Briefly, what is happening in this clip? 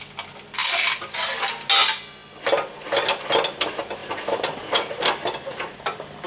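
Wire-feed welder tack-welding steel pipe to a steel base plate.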